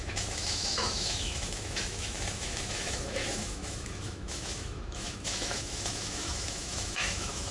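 A metal spoon stirring glutinous rice, seafood and coconut cream in a stainless steel frying pan. Scraping and sloshing go on over a steady low hiss, with a few sharp clicks of the spoon against the pan, the loudest near the end.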